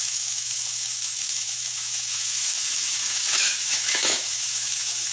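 Breaded pork schnitzel shallow-frying in oil in a pan: a steady sizzle with a few sharp pops and crackles, the loudest about three and a half seconds in.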